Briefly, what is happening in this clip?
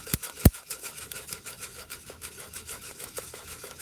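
Wooden paddle stirring roasting coffee beans in a round-bottomed cast iron pot: a steady rustle of beans being scraped and turned over, with a handful of sharp clicks scattered through it.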